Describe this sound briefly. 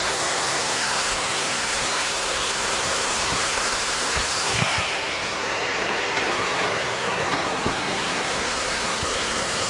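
A small mountain waterfall rushing over rocks close to the microphone, a loud, steady rush of water.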